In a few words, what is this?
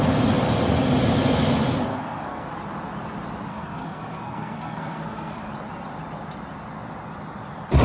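balloon burner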